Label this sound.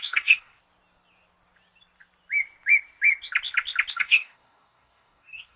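bird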